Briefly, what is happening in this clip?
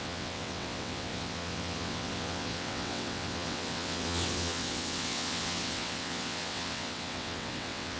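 Slow traffic wading through a flooded road: car, scooter and auto-rickshaw engines running and tyres churning through the water, under a steady wash of noise.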